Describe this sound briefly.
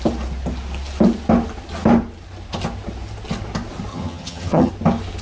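Hands kneading tortilla dough in a stainless steel mixing bowl: irregular thumps of the dough being pressed against the metal, about eight in all, each leaving the bowl ringing briefly.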